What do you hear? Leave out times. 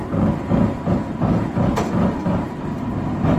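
A winch dragging a large wooden shed up onto a flatbed trailer.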